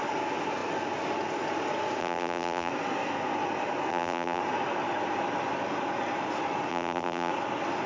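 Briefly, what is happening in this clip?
Street-stall deep fryer.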